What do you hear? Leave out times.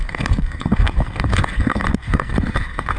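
A dog running over grass, heard through a GoPro HD Hero2 that it is wearing.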